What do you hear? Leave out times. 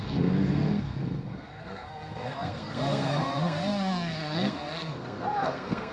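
Off-road dirt-bike engines revving up and down as the motorcycles race along the track, the pitch rising and falling with each throttle change.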